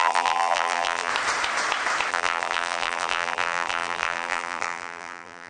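Audience applauding and cheering, with one high whoop that rises and falls at the start and one person's claps standing out at about three to four a second. The applause fades out near the end.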